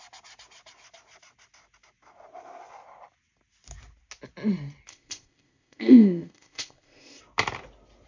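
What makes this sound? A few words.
marker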